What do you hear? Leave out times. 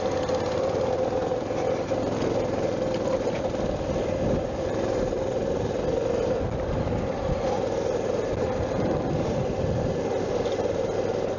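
Mini bike engine running at a steady speed while the bike rides along a rough dirt trail, its pitch holding nearly constant throughout.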